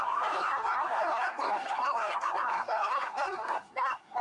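Many small dogs barking at once in a kennel, a dense chorus of high, overlapping yaps with two brief lulls near the end.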